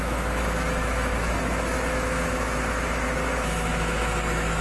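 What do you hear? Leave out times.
Sumitomo SH210-6 excavator's four-cylinder diesel engine running steadily with a low rumble. The engine is reported as misfiring and short of power.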